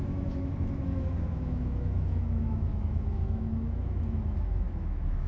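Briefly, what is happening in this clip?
Diesel engine and automatic transmission of a London bus heard from inside the saloon.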